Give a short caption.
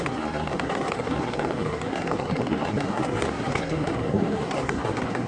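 Steady noise of riding along a paved street in traffic, with wind on the microphone and scattered crackles.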